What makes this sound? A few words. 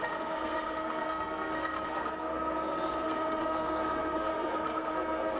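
milling machine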